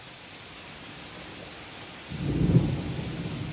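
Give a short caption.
Steady rain with thunder.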